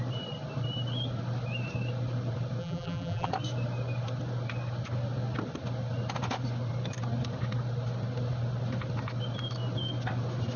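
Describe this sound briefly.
A steady low hum, with short high chirps and a few light clicks scattered over it.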